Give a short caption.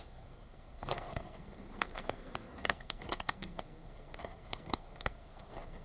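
Trading cards being handled by hand.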